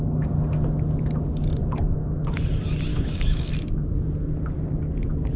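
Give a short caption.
Light clicking and rattling of fishing reel and tackle being worked while jigging, in short patches, over a steady low hum.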